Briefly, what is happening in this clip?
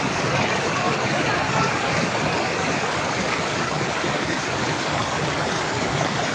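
Muddy flash-flood water rushing steadily over the ground.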